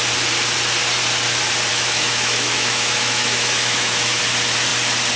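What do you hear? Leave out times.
Steady rushing water noise with a constant low hum beneath it.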